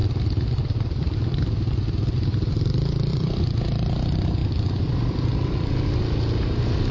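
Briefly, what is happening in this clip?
Yamaha XT350's single-cylinder four-stroke engine running steadily as the trail bike is ridden along a dirt track.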